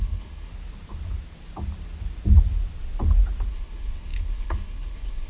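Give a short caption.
Hollow knocks and thumps on a plastic sit-on-top kayak's hull, scattered and irregular.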